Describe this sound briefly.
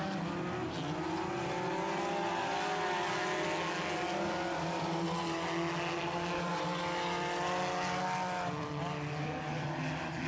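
A pack of Sport 4 compact race cars running on a dirt oval, several four-cylinder engines at once revving up and falling back as they go through the turns.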